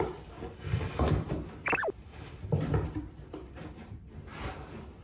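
Cardboard boxes knocking, scraping and rustling as cats climb on them and paw at them, with a short high squeak about two seconds in.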